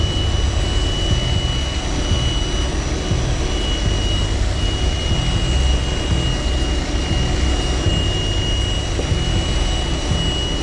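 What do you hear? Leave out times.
Large electric demolition breaker (jackhammer) running flat out, its chisel pounding into a concrete block, with a steady high-pitched motor whine over the hammering.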